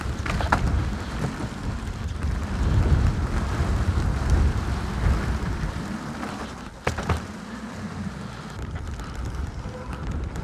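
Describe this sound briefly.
Canyon Strive mountain bike riding down a rough trail: a steady low rumble of tyres and wind on the action-camera microphone, broken by a few sharp knocks and clatters from the bike over the rocks.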